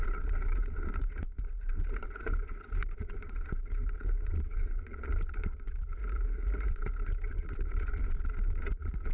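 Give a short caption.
Wind buffeting the microphone of a camera riding on a bicycle, over the constant knocks and rattles of the bike bouncing across rough grassy ground.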